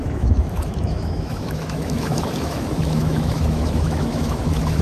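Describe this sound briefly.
Water rushing and splashing along the hull of a moving sit-on-top kayak, with wind on the microphone.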